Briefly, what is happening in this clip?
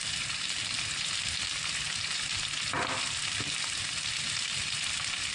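Food sizzling in hot oil in a frying pan while a utensil stirs and scrapes against the pan in quick irregular strokes.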